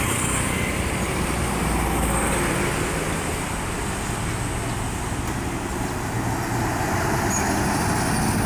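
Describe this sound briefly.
Road traffic at a junction.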